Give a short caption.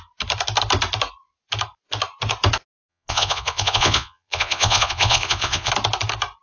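Keyboard typing.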